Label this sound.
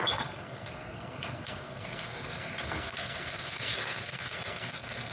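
frying pan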